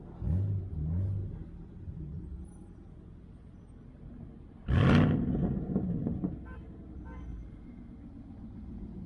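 Chevrolet Camaro engine rumbling as the car pulls away, with a couple of quick revs about half a second in. About four and a half seconds in comes a sudden, louder burst of throttle, the loudest moment, before the engine settles back to a low, steady rumble.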